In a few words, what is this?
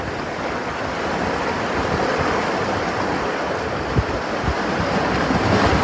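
ocean waves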